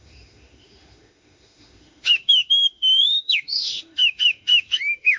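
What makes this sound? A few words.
magpie-robin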